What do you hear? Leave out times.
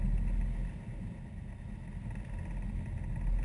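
Sportfishing boat under way.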